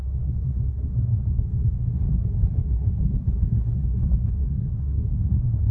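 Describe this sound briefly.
Steady low rumble of road and wind noise heard inside a car moving at highway speed.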